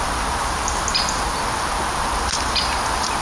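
A golf club striking the ball on a chip shot: a single sharp click nearly two and a half seconds in.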